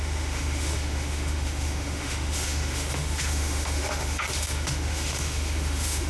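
Motorboat's inboard engine running steadily at low revs, a constant low hum. A run of short knocks and clicks comes from about two to five seconds in.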